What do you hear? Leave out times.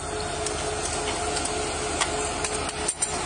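Steady low hum of an idling vehicle engine.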